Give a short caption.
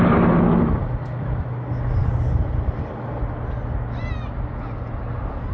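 Helicopter passing low and close.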